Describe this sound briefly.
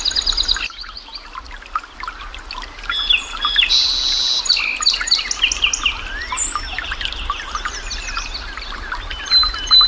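Many birds chirping and trilling over a faint steady hiss.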